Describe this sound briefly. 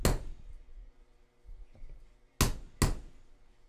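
A small hammer striking metal.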